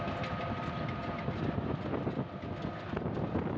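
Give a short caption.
Ride noise of an open-sided auto-rickshaw moving along a rural road: its motor runs steadily with a thin steady whine over loud road and wind noise.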